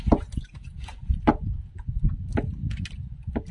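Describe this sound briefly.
Water sloshing and lapping against a small boat's hull, with a low irregular rumble and many scattered short clicks and knocks.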